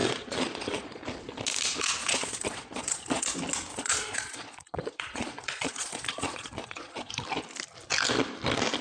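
Crisp fried pani puri shells crunching and crackling as they are cracked open and chewed, in a dense irregular run of crackles.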